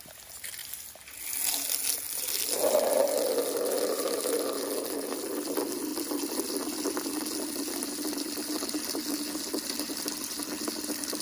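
Water jetting from a pistol-grip garden hose spray nozzle into a part-filled plastic bucket, splashing as the bucket fills. It builds up about two seconds in and then runs steadily.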